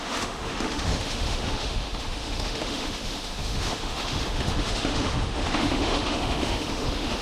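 Mountain bike descending a rough, wet stony track: a continuous rumble and clatter of tyres and frame over rocks, with wind buffeting the camera microphone. It gets somewhat louder about a second in.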